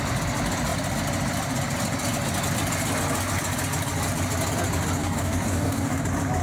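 Engine of a black '32 Ford sedan hot rod idling steadily as the car rolls slowly past.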